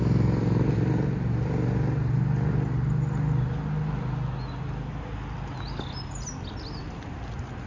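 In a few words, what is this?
vehicle engine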